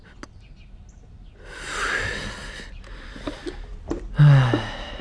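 A man's long, breathy sigh about one and a half seconds in, followed a couple of seconds later by a short vocal groan that falls in pitch.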